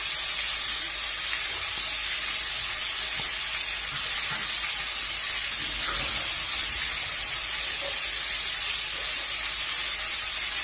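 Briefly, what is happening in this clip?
Marinated chicken drumsticks frying in shallow oil in a nonstick wok, giving a steady, high hissing sizzle.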